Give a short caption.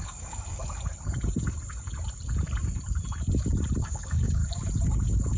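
Common snapping turtles thrashing in shallow water, with irregular sloshing and splashing surges as they wrestle. A steady high-pitched insect buzz sits behind it.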